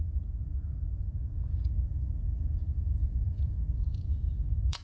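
Steady low rumble, with faint ticks of a Swiss Army knife's tools being handled and one sharp click about four and a half seconds in, as the scissors are folded shut into the handle.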